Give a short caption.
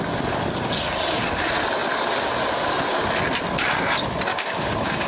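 Skateboard wheels rolling on rough asphalt.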